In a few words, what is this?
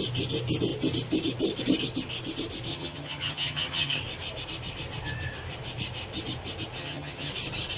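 marker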